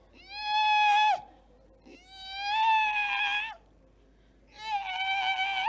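A woman's voice giving three long, high-pitched wailing cries into a microphone, each about a second long, rising at the start and then held, with short pauses between them.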